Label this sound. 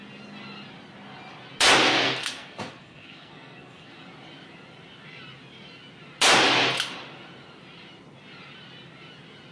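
revolver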